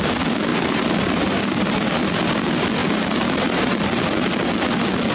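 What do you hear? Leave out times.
Fireworks finale barrage: aerial shells bursting so fast that the blasts merge into one continuous loud rumble.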